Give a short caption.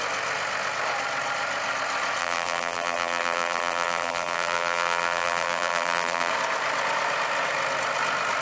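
Diesel tractor engine running steadily as it works a front loader.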